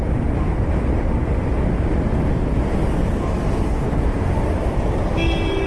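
Steady wind and road rumble from a vehicle travelling at speed on a highway. Near the end a vehicle horn starts sounding, one steady note.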